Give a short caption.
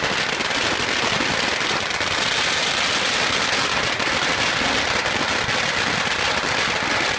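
Long strings of red firecrackers going off, a dense, rapid, unbroken crackle of small bangs that keeps up without pause.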